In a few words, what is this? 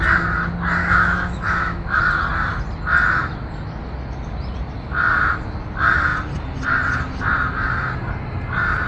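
crow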